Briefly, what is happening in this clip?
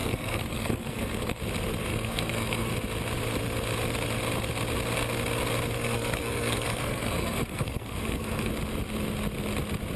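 Motorcycle engine running steadily at highway cruising speed.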